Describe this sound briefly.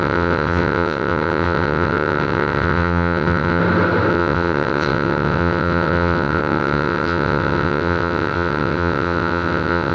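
Ford Puma cup car's engine heard from inside the stripped cabin, running at low, fairly steady revs and slowly getting quieter.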